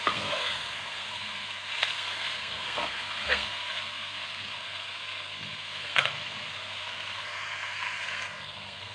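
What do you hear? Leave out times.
Sliced onions and tomatoes sizzling in hot oil in an aluminium pot while ground spices are stirred in. A metal slotted spoon scrapes through the pan and clinks sharply against the pot now and then.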